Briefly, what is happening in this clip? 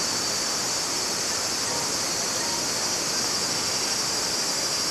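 Heavy rain pouring down in a steady, even hiss.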